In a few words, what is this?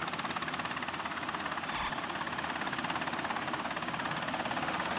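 helicopter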